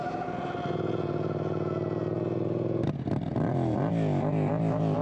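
Yamaha FZ-07's parallel-twin engine running steadily, then revving up and down in quick throttle blips over the last two seconds. A sharp knock comes about two and a half seconds in.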